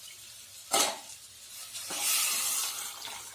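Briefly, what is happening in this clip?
Cooked toor dal poured from a pressure cooker into a hot steel pot of sautéed vegetables.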